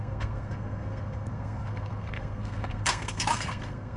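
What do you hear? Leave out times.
A steady low engine drone runs throughout.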